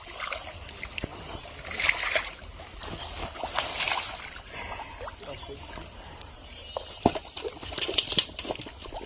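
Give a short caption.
Wet mud sloshing and squelching as hands dig and pull through it, with irregular splashes and slaps as eels are grabbed out of the mud.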